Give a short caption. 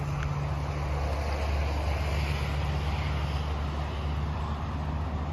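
Road vehicle noise.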